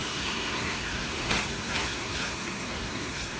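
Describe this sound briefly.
Pieces of leftover rotisserie chicken frying in a stainless steel sauté pan, a steady sizzle.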